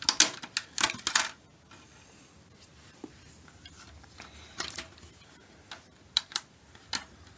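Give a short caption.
Adhesive tape being peeled off the circuit boards and metal chassis inside an LCD TV.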